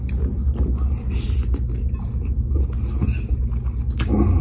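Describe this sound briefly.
Close-up eating sounds: chewing and a metal fork clinking and scraping on a ceramic plate.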